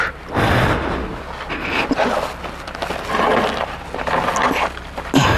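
A man breathing hard and straining while pushing a heavy motorcycle backward by hand over sandy ground, in irregular gusts of breath with a few small scuffs and knocks.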